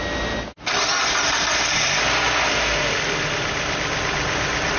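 Mazda Miata's four-cylinder engine being started: it catches and runs louder at first, then settles into a steady idle about two seconds in. This is a test start after new spark plug wires and coil-on-plug boots were fitted.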